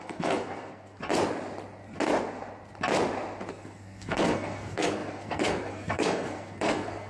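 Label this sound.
battle rope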